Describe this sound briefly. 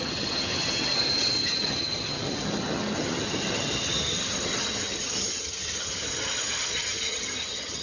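Freight train cars of CN Q102 rolling past, their steel wheels squealing on the rails in several high, wavering tones that shift and overlap, over a steady rumble and clatter of the train. The squeal is the sign of wheel flanges grinding against the rail on a sharp curve.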